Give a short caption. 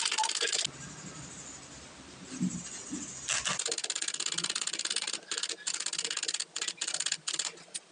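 Felting needle stabbing rapidly through wool into a foam pad, a fast run of soft ticks as a thin added layer of wool is worked into the surface.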